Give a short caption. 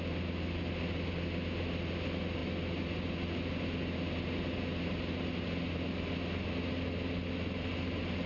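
Single-engine light aircraft's piston engine and propeller droning steadily in flight, heard from inside the cockpit: a loud, even low hum with a few steady pitched tones above it.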